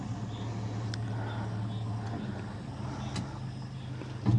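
A boat's motor running steadily with a low, even hum, and a single low thump near the end.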